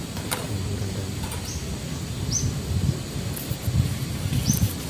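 A bird repeating a short, high call every second or two, over a low, uneven rumble, with a single sharp click about half a second in.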